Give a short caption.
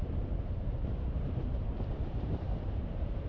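Wind rumbling on the microphone of a moving car, over the steady tyre and road noise of the car driving along.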